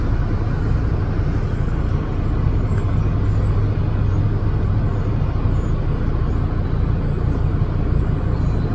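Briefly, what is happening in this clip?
A steady low engine rumble, like a vehicle running nearby, with faint high chirps above it.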